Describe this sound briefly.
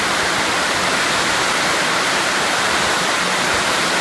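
Rain-swollen river in flood rushing through rapids over rocks.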